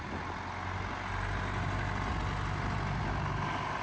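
John Deere 1640 tractor's three-cylinder diesel engine running as the tractor drives along towing a trailer: a steady low engine note that grows a little louder after about a second.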